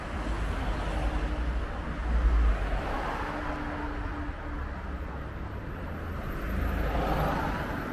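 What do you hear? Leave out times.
Street traffic: cars driving past on the road, their sound swelling and fading.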